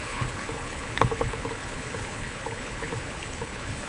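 Footsteps of a person walking on wet pavement, a regular run of soft steps over a steady outdoor background hum, with a sharper click about a second in.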